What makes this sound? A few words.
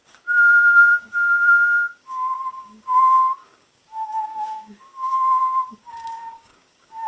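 whistling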